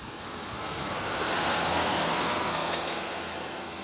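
A motor vehicle passing by: its noise swells to a peak about two seconds in and then fades, over a steady low engine hum.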